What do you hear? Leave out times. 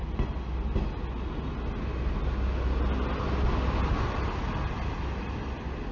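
Hisatsu Orange Railway single-car diesel railcar pulling out and passing close by.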